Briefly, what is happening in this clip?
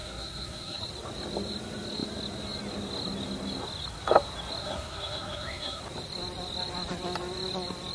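Insects trilling steadily at one high pitch.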